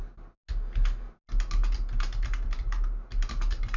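Typing on a computer keyboard: a quick, irregular run of keystroke clicks over a steady low hum.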